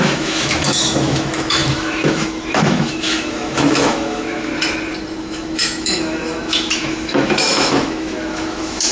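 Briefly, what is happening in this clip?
Die-cast metal excavator attachments and small parts in plastic bags being handled and set down on a wooden table: irregular knocks and clinks mixed with short rustles of plastic, over a faint steady hum.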